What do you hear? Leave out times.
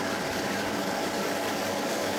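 N-scale model freight train running on the layout's track: a steady electric motor whir with the rattle of small wheels on the rails.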